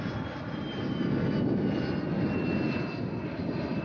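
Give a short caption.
Airplane engine noise as an aircraft flies past, loud and continuous.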